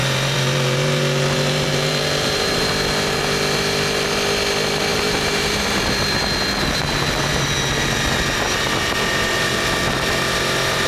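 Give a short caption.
Honda VFR800 V4 motorcycle engine running while riding, heard from the bike with heavy wind rush.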